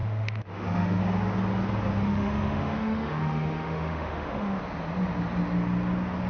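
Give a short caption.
Street traffic: motor vehicle engines running with a steady low hum, over a rushing noise.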